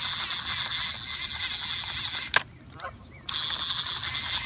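Spincast fishing reel's drag buzzing as a hooked carp pulls line off against it, in one long run of nearly three seconds and a shorter one about three and a half seconds in, with a sharp click between them.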